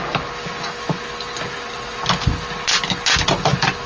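Plywood drawer pieces handled and set down on a drop-clothed floor. There are a few light knocks and taps, most of them in a quick cluster about three seconds in.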